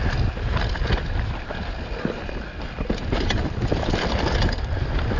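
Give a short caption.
Mountain bike descending a rough dirt and rock trail: tyres rolling over the ground and the bike rattling, with frequent short knocks over bumps and wind on the microphone.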